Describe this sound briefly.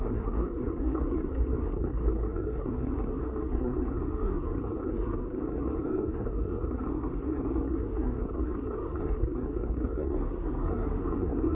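Dirt bike engine running hard at a steady throttle.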